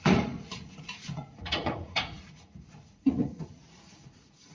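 A few sharp knocks and clatters from things being handled on a stainless steel kitchen counter. The loudest comes just after the start, with softer ones about two and three seconds in.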